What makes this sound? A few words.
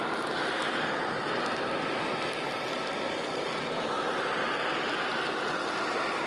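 butane torch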